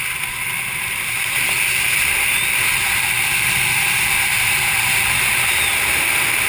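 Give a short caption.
Wind rushing over a GoPro camera's microphone during parachute canopy flight, a steady rush with a low rumble.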